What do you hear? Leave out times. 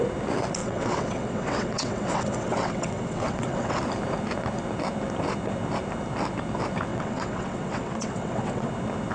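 Close-miked eating of chicken biryani by hand: chewing and crunching with many irregular sharp wet clicks, and fingers squishing and mixing rice and chicken on a plate.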